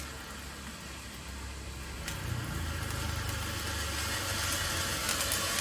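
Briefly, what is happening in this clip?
Silver jumbo ground-fountain firework burning with a steady rushing hiss of sparks.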